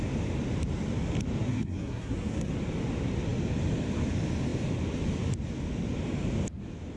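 Steady rush of water pouring over a low concrete dam spillway, with wind rumbling on the microphone.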